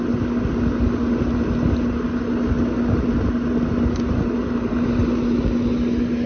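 Outdoor air-conditioning condenser unit running close by: a steady hum from the compressor over the even rush of its fan.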